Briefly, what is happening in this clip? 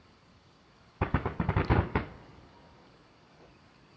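Aerial fireworks going off.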